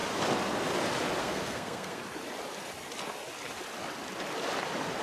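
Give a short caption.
Sea waves washing onto a rocky shore.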